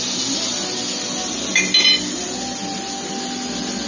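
Pork chops sizzling on an electric countertop grill, a steady hiss, with a metal fork clinking against the grill grate about two seconds in.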